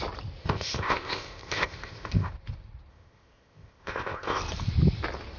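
Footsteps on gravel, with a short quiet pause about halfway through.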